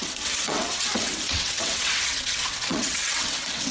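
Aluminium foil crinkling as a foil-covered foil tray is pressed and handled, with several sharp crackles and knocks; the loudest come about two-thirds of a second in and again near three seconds.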